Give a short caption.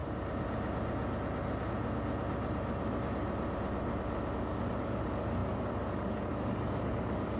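Class 43 HST diesel power car idling steadily, heard up close at the platform.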